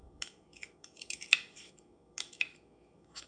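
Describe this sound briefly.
Spoons clicking and scraping as thick gochujang paste is scraped off a measuring spoon into a bowl of sauce: a scattered string of light clicks.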